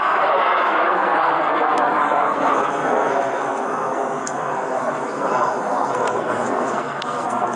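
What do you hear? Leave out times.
Display aircraft flying overhead at an airshow.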